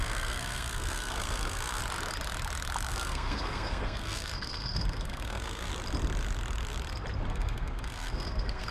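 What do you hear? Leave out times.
Wind rumbling on the microphone in rain.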